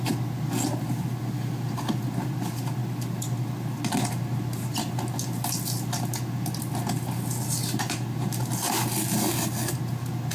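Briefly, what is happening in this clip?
Cardboard laptop box and its packing being opened by hand: scattered clicks, taps and scrapes of cardboard.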